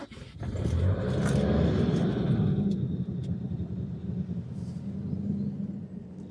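Car engine running, heard right at the tailpipe as an exhaust rumble. It comes up about half a second in, is loudest for the next couple of seconds, then settles to a steady idle.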